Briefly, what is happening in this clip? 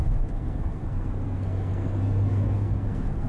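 3.0-litre Duramax inline-six turbo diesel of a 2021 Chevrolet Silverado, heard from inside the cab while driving.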